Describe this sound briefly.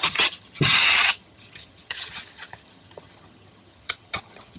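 Ribbon pulled through a row of punched holes in a sheet of card, with paper rustling and light handling taps.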